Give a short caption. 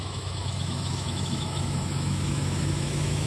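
An engine running steadily with a low hum, growing gradually louder.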